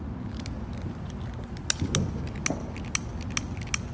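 A handheld lighter clicking repeatedly as it is struck to light a firework's fuse: about seven sharp clicks, roughly two a second, starting about one and a half seconds in.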